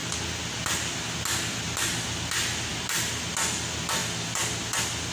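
A metal tool striking metal on the car's underside: about ten sharp taps, roughly two a second, each with a short ring. A steady fan hum runs underneath.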